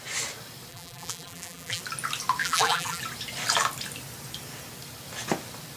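Water dripping and trickling back into the electrolysis bath from a rust-encrusted tin-can anode as it is lifted out, with one light knock near the end.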